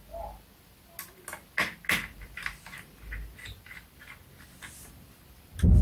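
Small screwdriver clicking and scraping against a screw and the metal bracket of a laptop SSD, a run of light ticks with two sharper clicks about one and a half seconds in. A dull thump about five and a half seconds in is the loudest sound.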